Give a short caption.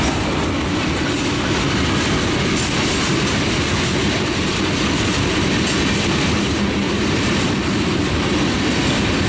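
Freight train cars rolling past: a steady, loud rumble of steel wheels on rail, with scattered clicks as the wheels cross rail joints.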